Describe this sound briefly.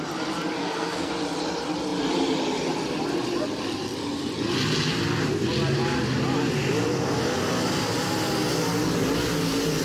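A field of dirt modified race cars' V8 engines running around the oval, their pitch rising and falling as the cars accelerate and ease off through the laps, dipping briefly in loudness a few times.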